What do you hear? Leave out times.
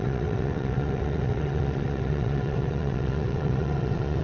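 Semi-truck engine and road noise from inside the cab while driving, a steady low rumble with a constant engine drone.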